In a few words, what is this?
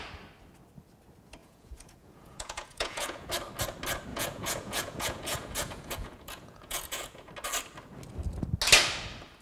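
ratchet wrench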